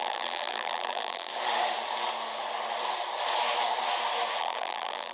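Greenworks 80V cordless pressure washer running steadily: a steady hum from the electric motor and pump under the hiss of high-pressure water spraying against vinyl siding. The rush of the spray dips briefly twice, about one and a half seconds in and near the end.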